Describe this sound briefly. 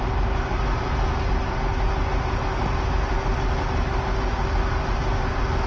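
Train running on the rails, heard through a GoPro HERO9's built-in microphone as a steady rumble.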